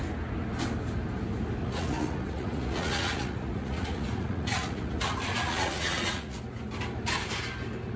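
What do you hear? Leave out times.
Commercial kitchen ambience: a steady low hum, with irregular short bursts of clatter and noise over it.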